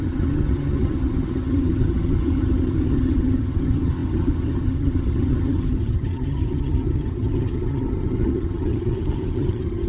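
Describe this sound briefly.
Claas Axion 850 tractor's six-cylinder diesel engine running steadily while driving on the road, pulling a slurry tanker.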